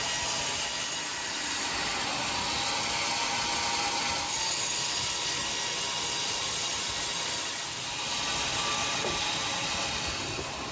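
Band sawmill cutting through a large teak log, a steady, even noise of the blade running in the wood. A short knock comes near the end.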